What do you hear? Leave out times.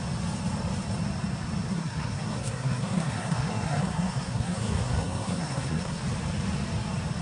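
Steady low rumble with faint, thin high-pitched tones above it, and no clear single event.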